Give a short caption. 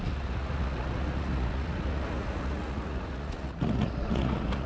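Steady wind rumble and road noise on a road bike's action camera while riding, with road traffic.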